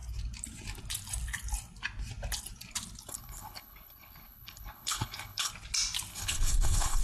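A person chewing and biting into devilled chicken close to the microphone, with scattered small crunches and clicks. The crunches get louder and come more often near the end.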